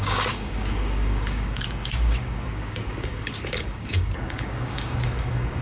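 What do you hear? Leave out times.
Small metal clicks and scrapes of a screwdriver and loose screws and covers as a Walbro diaphragm carburetor is taken apart by hand. The light clicks are scattered over a low rumble of handling on the bench.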